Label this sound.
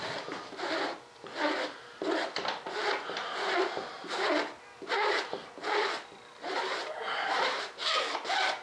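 brush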